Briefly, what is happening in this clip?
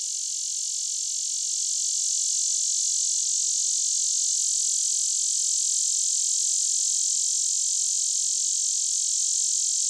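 Male lyric cicada (Neotibicen lyricen) singing one long, high-pitched buzz that does not pulsate.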